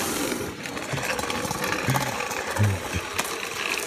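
Electric hoverboard kart running on rough asphalt: the whirr of its small electric motors mixed with the gritty rolling noise of its wheels, with scattered clicks. A brief low sound about three seconds in.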